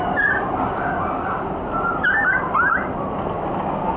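Many caged beagles howling and crying together in a continuous, wavering chorus, the distress cries of dogs kept indoors. A few louder, higher cries stand out: one at the start, another about half a second in, and a cluster between two and three seconds in.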